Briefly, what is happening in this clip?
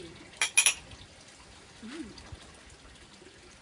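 A drink being poured into a glass.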